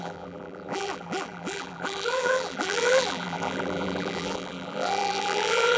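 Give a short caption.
Kyosho Inferno MP9 1/8-scale nitro buggy's Reds R5R two-stroke glow engine revving hard in a string of quick throttle blasts, the pitch shooting up and dropping off each time.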